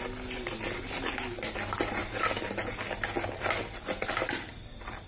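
Silicone spatula stirring a thick flour and chocolate-milk batter in a stainless steel pot, scraping and tapping against the metal in a run of irregular clicks.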